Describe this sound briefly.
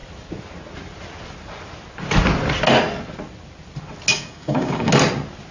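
Knocks and scrapes of a plastic oil drain container being pulled out from under a workbench and carried off, with a few sharp thumps.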